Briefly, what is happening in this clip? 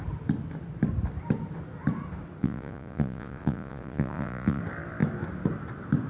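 Small ball being juggled on the feet.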